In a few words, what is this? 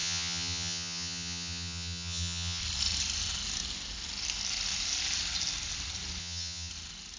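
hiss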